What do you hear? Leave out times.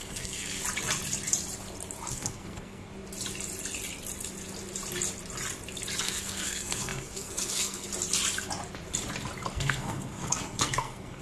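Tap water running into a steel bowl of fish in a stainless steel sink, with irregular splashing and small knocks as the fish are rinsed and turned by hand.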